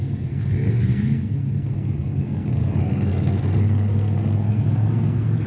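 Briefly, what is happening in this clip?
Dirt-track stock car engines running loud as the cars race around the oval, a steady drone that swells and fades as cars pass.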